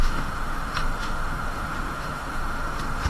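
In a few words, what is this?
clicks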